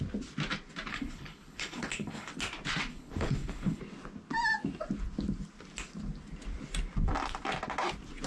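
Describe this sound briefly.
Four-week-old Irish Setter puppies in a whelping pen.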